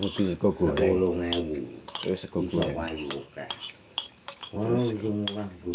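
Metal spoon clinking and scraping against a bowl as fried rice is scooped up and eaten, with a voice talking at times over it.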